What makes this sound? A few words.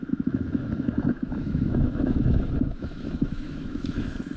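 wind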